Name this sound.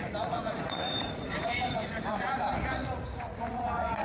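metal disc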